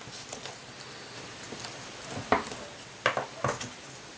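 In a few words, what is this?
leather scraping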